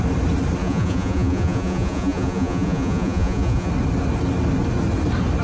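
Izu Kyuko 2100 series 'Resort 21' electric train standing at the platform, its onboard equipment giving a steady low hum.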